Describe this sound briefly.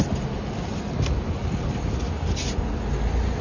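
Car driving off, heard from inside the cabin as a steady low rumble of engine and road.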